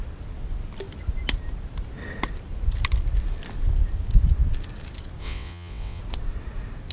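Handling noise from a just-landed bass and a topwater lure being unhooked: scattered light metallic clicks and jingles over an uneven low rumble.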